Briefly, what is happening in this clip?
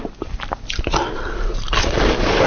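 Frozen ice block bitten and chewed close to a clip-on microphone.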